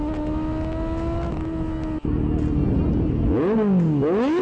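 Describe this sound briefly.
Kawasaki Z900's inline-four engine, fitted with an aftermarket exhaust can, pulling with a slow rise in pitch and two brief dips at gear changes.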